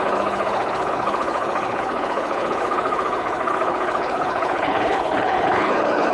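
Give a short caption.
Motorcycle engine running steadily at idle.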